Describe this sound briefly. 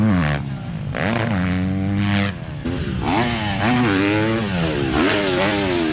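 Motocross bike engines on a supercross track, revving up and backing off again and again, the pitch climbing and dropping in quick sweeps.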